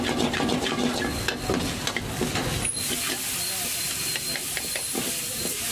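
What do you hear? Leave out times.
Metal ladle scraping and clanking against a black iron kadai as egg, onion, tomato and curry leaves sizzle over a gas flame, with quick repeated clicks of stirring throughout.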